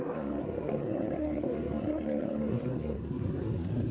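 Drag-racing motorcycle engines running with a steady, slightly falling note that changes about three seconds in.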